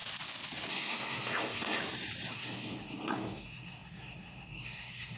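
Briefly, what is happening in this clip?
Banana-oatmeal pancake batter sizzling in butter in a small frying pan.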